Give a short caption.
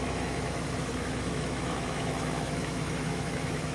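Small outboard motor on a Sun Cat catboat running steadily while the boat motors about under power with its sail furled.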